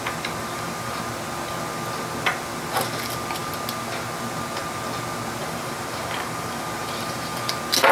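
A few faint, sharp clicks and taps of small metal parts and wire being handled while soldering, over a faint steady high whine.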